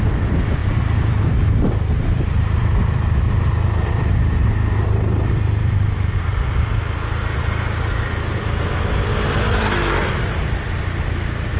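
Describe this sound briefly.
Steady road noise and low engine rumble from a vehicle driving along.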